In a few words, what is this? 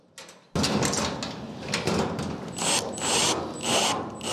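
drill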